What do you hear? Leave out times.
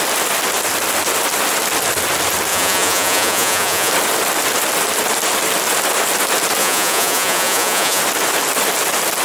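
Steady, faint rain falling, an even hiss with scattered small drop ticks.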